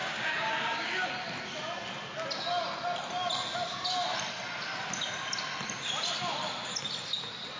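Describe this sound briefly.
Indoor basketball game sounds echoing in a large gym: many short high squeaks of sneakers on the court, a ball bouncing on the floor, and voices calling out from players and spectators.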